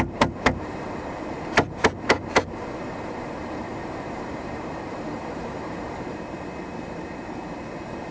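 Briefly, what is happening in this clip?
Steady hum inside a stopped car with its engine idling.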